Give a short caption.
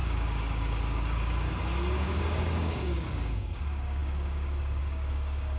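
Bus diesel engine idling, heard inside the cab, while its air compressor builds up brake air pressure.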